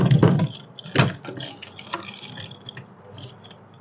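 Clicks and rattles of a motorhome's entry-door lock and handle being worked with a key. A few knocks come at the start and a sharp click about a second in, then smaller clicks; the lock is stubborn and slow to give.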